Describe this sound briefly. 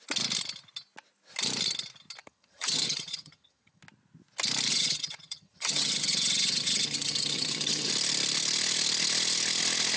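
Cold start of a 50cc two-stroke strimmer engine: four short bursts as the starter cord is pulled.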